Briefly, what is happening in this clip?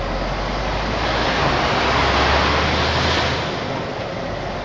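Steady engine hum and road noise inside a lorry's cab on the move.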